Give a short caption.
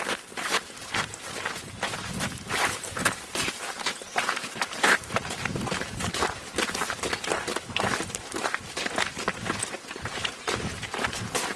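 Footsteps of people walking down a rough mountain path, an uneven run of short crunching steps and knocks.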